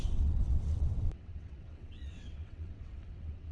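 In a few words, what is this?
wind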